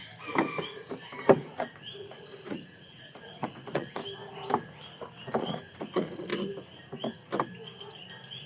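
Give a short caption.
Socket ratchet clicking as it tightens the bolt on a plastic air intake duct.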